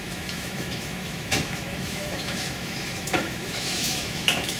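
Classroom room tone: a steady hiss and low hum, with a few short clicks or knocks about one and a half, three and a half, and four and a half seconds in.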